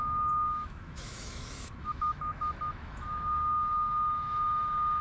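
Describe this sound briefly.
Radiodetection RD8200 cable and pipe locator receiver sounding its locate tone as it picks up the signal on a buried ductile iron water main.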